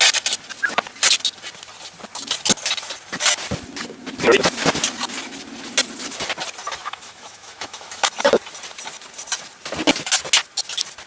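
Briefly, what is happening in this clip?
Handling noise from patching a bass effects pedalboard: patch-cable plugs clicking into pedal jacks, with cables, plugs and pedals knocking and rattling in an irregular run of short clicks and knocks.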